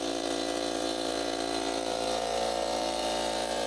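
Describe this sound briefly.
DeWalt 60V Flexvolt cordless 2.5-gallon air compressor: a click.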